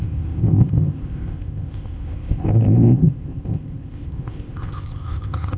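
Diesel fuel draining from the opened drain valve of a 6.7 Cummins fuel filter canister into a catch container, under a steady low rumble of wind on the microphone. It swells louder briefly about two and a half seconds in.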